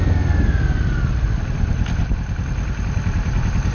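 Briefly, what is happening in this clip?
Kawasaki Ninja 650's parallel-twin engine heard from the rider's seat in city traffic.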